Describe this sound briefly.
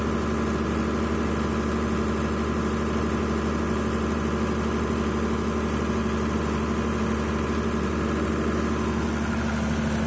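Ford inline-six diesel engine of a generator set running steadily at its governed generating speed, the alternator holding about 49.4 Hz at 232 V.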